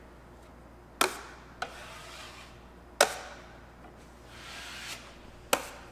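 A 6-inch steel drywall knife scraping joint compound over screw heads on drywall, with four sharp knocks, the loudest about three seconds in.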